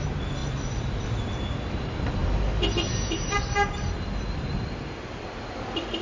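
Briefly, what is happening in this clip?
Road traffic.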